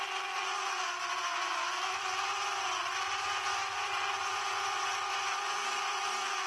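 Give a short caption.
Quadcopter drone propellers humming steadily, the pitch dipping and recovering several times as the motors change speed.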